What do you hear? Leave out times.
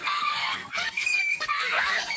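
Several voices screaming and shrieking at once, high-pitched and continuous, with no clear words.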